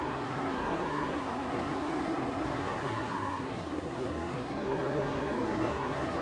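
A loud, steady motor drone with a shifting hum, dipping slightly about three and a half seconds in.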